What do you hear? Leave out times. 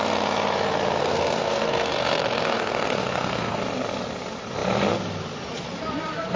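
Diesel engine of the Renault pulling truck running at full throttle through a long, steady pull of the sled.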